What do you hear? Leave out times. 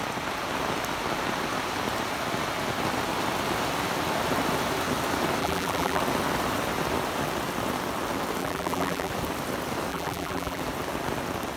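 Heavy rain falling steadily, a dense even hiss of drops striking the ground.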